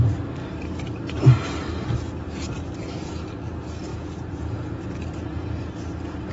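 Wooden spoon stirring and scraping through stiff, floury dough in a glass bowl, faint, with a soft knock against the bowl about a second in. A low steady hum lies underneath.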